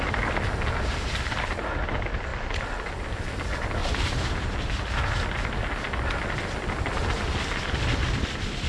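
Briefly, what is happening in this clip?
Wind buffeting the microphone of a GoPro on a mountain bike riding downhill at about 20 km/h, a constant low rumble, with the tyres crunching over the dirt singletrack and the bike rattling.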